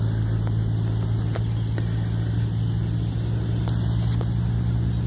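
Steady low machine hum with a couple of faint clicks.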